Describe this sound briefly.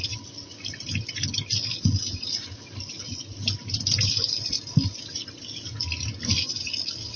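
Kitchen tap running onto bell peppers as they are rinsed by hand in a stainless steel sink, with irregular splashing and light knocks.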